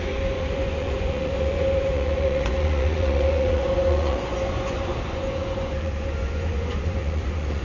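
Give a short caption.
Machinery droning on an airport apron beside a parked airliner: a steady whine over a constant low rumble.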